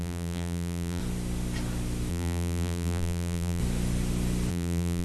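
Steady electrical hum with background hiss on the recording, with a few faint ticks.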